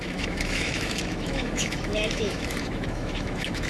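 Steady hum inside a car's cabin, with a few faint clicks and a brief quiet voice about two seconds in.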